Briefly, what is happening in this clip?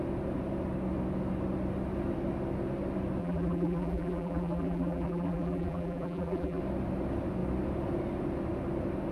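JCB 3DX backhoe loader's diesel engine running steadily with an even hum as the machine moves slowly through mud.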